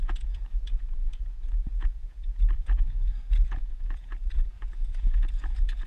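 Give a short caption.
Scrambling over rock: irregular clicks, knocks and crunches of boots and a trekking pole on loose stones close to the microphone, over low thumps and rumble on the microphone.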